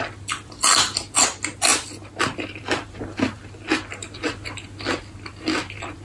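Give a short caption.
Close-miked chewing and biting of koi hoi, a spicy apple-snail salad, with sticky rice eaten by hand: many short wet mouth clicks.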